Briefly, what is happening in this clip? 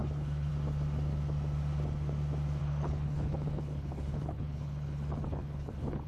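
Bobcat 843 skid steer's Isuzu four-cylinder diesel engine running steadily.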